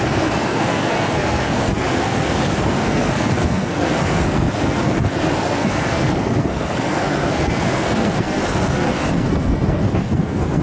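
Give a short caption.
Whitewater rapids on a large river rushing steadily and loudly, with wind buffeting the microphone.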